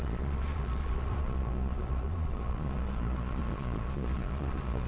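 Steady low rumble of wind buffeting the microphone on a ship's deck, over a faint, even machinery whine.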